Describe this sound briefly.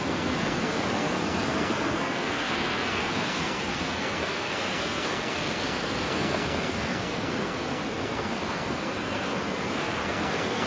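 Ocean surf breaking on a sandy beach.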